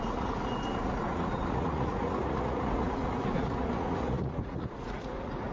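Coach bus's diesel engine idling close by, a steady rumble that dips briefly about four seconds in.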